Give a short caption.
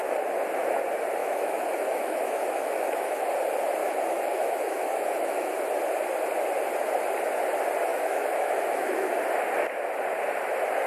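Steady rainfall, a constant even hiss with no distinct sounds over it.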